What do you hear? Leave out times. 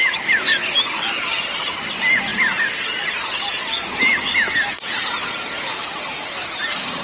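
Many birds calling at once in a busy chorus of short chirps and whistles.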